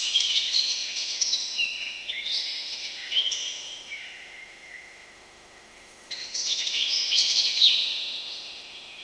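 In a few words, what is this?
bird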